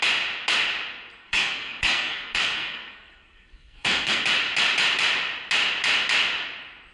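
Pistol shots fired in strings, each with a long echoing tail in the large metal building. About seven shots come at an even pace, then a pause of a second and a half, then a faster volley of about ten.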